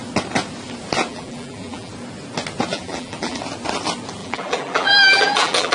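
A house cat meows once, a short, fairly level call about four and a half seconds in, after faint scattered ticks and rustles.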